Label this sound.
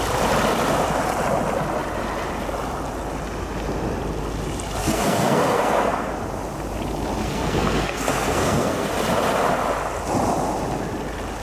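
sea waves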